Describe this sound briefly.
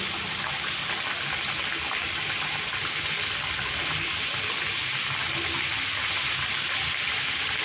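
Gujiya pastries deep-frying in hot oil in a kadai: a steady bubbling sizzle with fine crackles.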